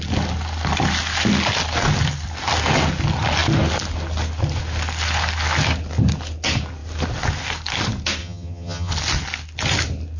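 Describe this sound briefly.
Foam-bead slime (floam) being squeezed and kneaded by hand: dense, irregular crackling and popping of the foam beads, with louder bursts at each squeeze.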